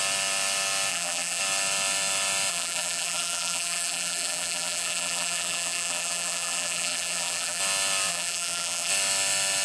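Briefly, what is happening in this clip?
Tattoo machine buzzing steadily as the needle works ink into the skin of a wrist.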